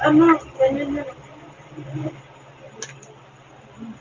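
A person's voice speaking briefly in the first second or so, then quieter room sound with a steady low hum and a single sharp click about three seconds in.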